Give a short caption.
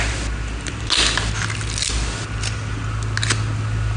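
Small plastic slime tub being handled and opened: a series of sharp plastic clicks and snaps.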